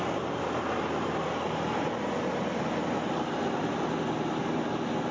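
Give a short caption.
Single-engine light airplane's piston engine and propeller droning steadily at cruise power, heard from inside the cabin.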